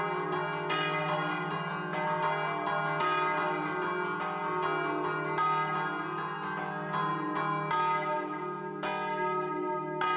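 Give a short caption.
Three-bell set of bronze church bells in E-flat, cast by De Poli in 1947, chimed by hand while hanging still: ringers pull chains tied to the clappers to strike a rhythmic scampanottata.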